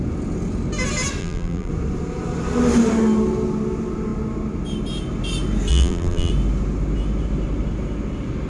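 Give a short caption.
Road traffic heard from a moving vehicle.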